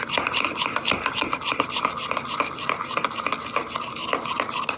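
Metal spoon stirring a thick soap-and-salt mixture in a ceramic bowl: quick, irregular scrapes and clicks against the bowl, several a second, stopping just before the end.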